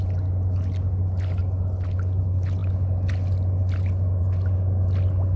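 Footsteps squelching and crunching on wet beach sand, short irregular steps about two a second, over a steady low hum.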